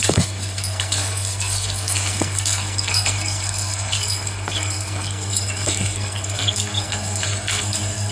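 Six-horse team pulling a horse-drawn riding plow: scattered clinks and knocks of harness and plow, with one sharp knock about half a second in, over a steady low hum.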